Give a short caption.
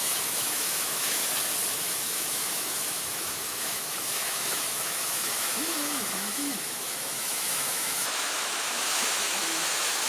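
Steady rushing of a stream and waterfall, water pouring over rocks.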